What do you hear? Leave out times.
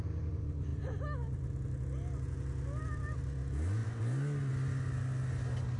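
Snowmobile engine running under throttle, heard close up, its pitch rising and falling as the rider speeds up and eases off.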